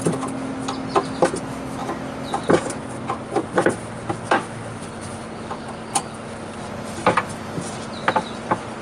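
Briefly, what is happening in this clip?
Irregular sharp metallic clicks and taps of hand work on a golf cart's carburetor and throttle linkage.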